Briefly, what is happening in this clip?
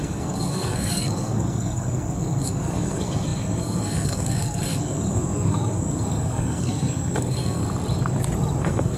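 Riverbank ambience with insects chirping.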